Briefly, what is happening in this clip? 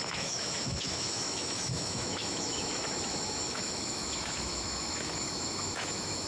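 Steady high-pitched insect chorus.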